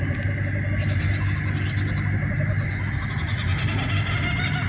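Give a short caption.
Evening chorus of many birds calling and chirping over a steady high-pitched drone and a low rumble.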